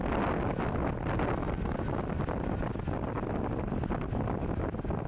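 Wind rushing over the microphone, with the engine and tyre noise of a motorcycle riding at about 45 km/h.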